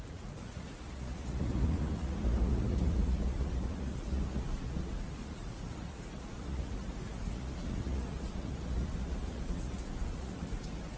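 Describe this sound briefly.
Steady rain with rolling thunder.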